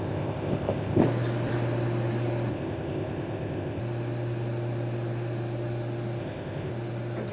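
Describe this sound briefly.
Automatic pancake machine humming steadily while it cooks and carries a pancake out.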